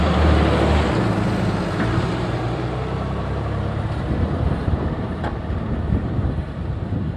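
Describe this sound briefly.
John Deere 6170R tractor's six-cylinder diesel engine running steadily at low revs, about 1500 rpm, while pulling a five-furrow plough through the soil and coming close.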